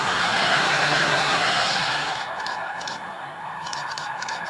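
Boeing 787-9's Rolls-Royce Trent 1000 jet engines running at taxi power as the airliner taxis past, loudest about a second in, then fading from about two seconds on as it moves away.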